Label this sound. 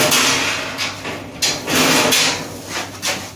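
cordless screwdriver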